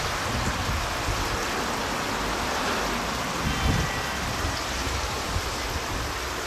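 Steady outdoor hiss with uneven low rumbles, like wind buffeting the microphone, and no distinct machine sound standing out.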